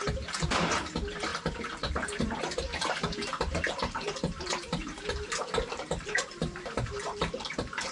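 Water being poured off and splashing in a basin as pigeon peas are washed by hand, with scattered small knocks and clicks.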